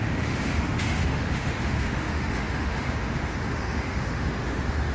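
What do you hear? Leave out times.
Steady outdoor rushing noise with wind buffeting the microphone, rumbling unevenly, and a few faint knocks.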